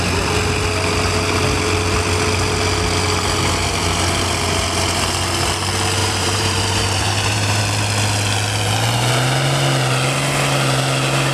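Farm-stock diesel tractor pulling a weight-transfer sled under load, its engine running hard and steady with smoke from the stack. About three-quarters of the way through the engine note steps up in pitch, and near the end the steady note breaks off.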